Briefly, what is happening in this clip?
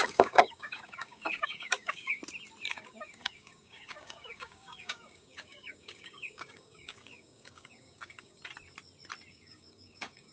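A flock of chickens clucking and scrambling.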